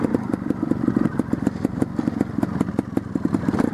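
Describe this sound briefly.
Trials motorcycle engine running at low revs, the revs rising and falling repeatedly as the bike picks its way over rocks, with clatter and knocks from the bike on the stones throughout.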